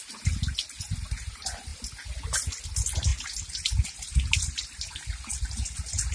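Spring water trickling steadily from a fountain spout, with a low, uneven rumble underneath and a few faint clicks.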